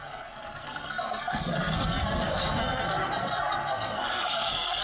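A scuba diver breathing underwater through a regulator: exhaled bubbles gurgle out for about two seconds, then an inhaled breath hisses through the regulator near the end.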